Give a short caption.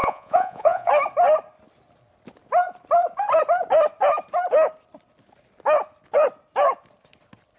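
Beagles baying in quick, repeated chop barks while running a rabbit's track: the sound of hounds on the scent.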